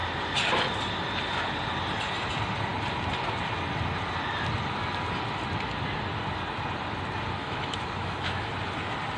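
Diesel engine of a truck-mounted concrete pump running steadily while it pumps concrete, with a sharp knock about half a second in.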